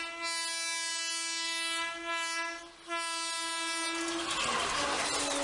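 Horn of a WAP-4 electric locomotive sounding two long blasts as the train approaches at speed; near the end of the second blast the pitch drops as the locomotive passes. Then the loud rush and clatter of passenger coaches going by close at speed.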